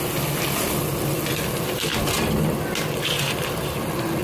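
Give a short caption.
Jaggery syrup boiling steadily in a metal cooking pot while dry rice is tipped in.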